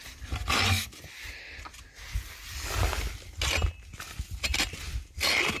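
Several separate scrapes and rubs of a steel drill rod being worked by hand in a drill hole in rock, the loudest near the end.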